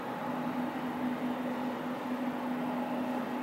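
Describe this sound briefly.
Steady indoor background noise with a constant low hum.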